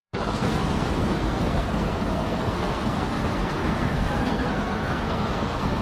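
Storm wind and heavy seas heard from a ship's deck, a loud steady rushing noise with wind buffeting the microphone, starting abruptly about half a second in. A faint whistle slides slowly down in pitch in the middle.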